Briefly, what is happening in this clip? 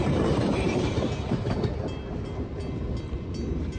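A locomotive blows its horn.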